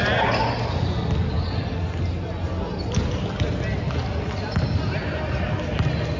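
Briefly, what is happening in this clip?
Indoor volleyball play in a large, echoing sports hall: players calling and shouting, the ball slapped by hands in sharp smacks scattered through, and sneakers squeaking briefly on the hardwood court.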